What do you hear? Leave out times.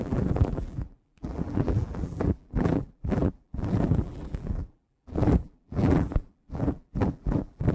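Long fingernails scratching and rubbing fast through hair on the scalp: quick, irregular bursts of scratchy rustling broken by brief silent gaps.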